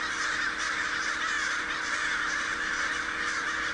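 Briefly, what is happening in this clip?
A large flock of American crows cawing, a dense, continuous chorus of many overlapping calls.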